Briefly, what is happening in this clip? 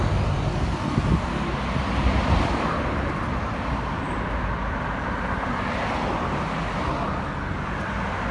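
Road traffic.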